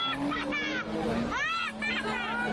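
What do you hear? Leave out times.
A drifting car.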